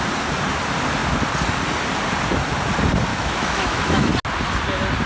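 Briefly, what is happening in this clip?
Steady city road traffic noise: a continuous even hum of passing vehicles.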